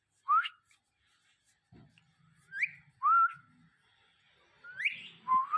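Indian ringneck parakeet whistling: five short, clear whistles, each sliding upward in pitch, one near the start, two in quick succession mid-way and two more near the end.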